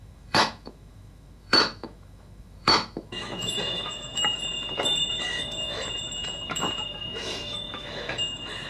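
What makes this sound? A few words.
bell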